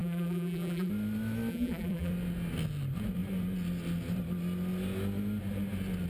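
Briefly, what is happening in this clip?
Ford RS200 Evo's turbocharged four-cylinder engine at rally pace, heard from inside the cabin. It runs loud throughout, its pitch climbing and falling again and again, with several sudden drops as the car shifts gear and lifts for corners.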